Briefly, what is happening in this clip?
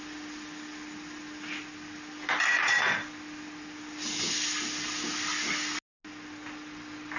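Kitchen utensils knocking against a cooking pot.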